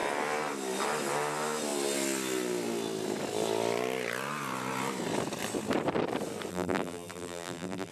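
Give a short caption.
Esse Factory pit bike's small single-cylinder engine revving hard as it is ridden.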